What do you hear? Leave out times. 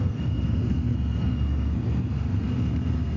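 A regional jet's turbofan engines, heard from inside the cabin, spooling up to takeoff thrust.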